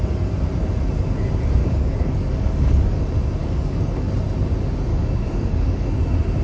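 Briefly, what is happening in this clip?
Tour motor coach driving, heard from inside the cabin: a steady low engine and road rumble with a constant hum.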